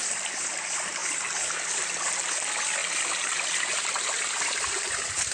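A rocky stream running, a steady rush of water, with one sharp snap near the end.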